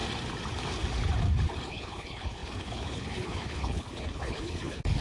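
Floodwater sloshing and trickling around wading legs, with a louder low rumble about a second in.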